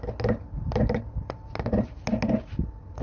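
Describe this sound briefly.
Hand-pushed carving gouge cutting into wood, short scraping cuts with light knocks coming in quick, irregular succession.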